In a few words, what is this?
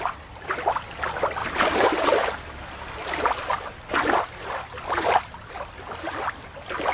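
water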